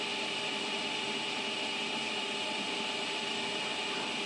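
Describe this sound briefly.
Vertical boring mill running steadily while its tool machines the bore of a large metal ring, a continuous mechanical drone with a steady high whine over it.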